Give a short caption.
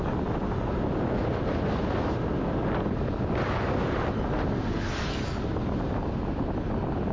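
Steady wind noise buffeting the microphone of a rider on a moving Yamaha NMAX scooter. The scooter's running and road noise are mixed in under the wind.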